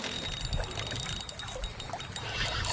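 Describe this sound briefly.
Water lapping and trickling, with wind rumbling on the microphone, while a fish is played on a spinning reel. A faint high whir from the reel comes and goes several times.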